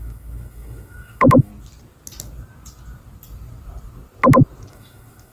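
Computer mouse clicks: two louder short clicks about three seconds apart, with a few faint lighter clicks between them.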